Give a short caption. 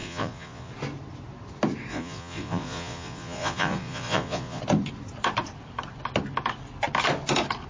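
Scattered clicks, knocks and scrapes of a screwdriver working the hose clamps loose on the heater-core hoses at the firewall.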